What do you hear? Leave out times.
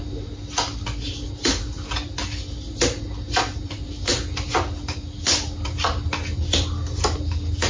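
Small cards being dealt one at a time onto a countertop.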